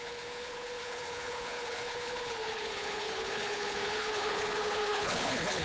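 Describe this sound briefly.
FPV quadcopter's motors whining at a steady pitch and growing louder.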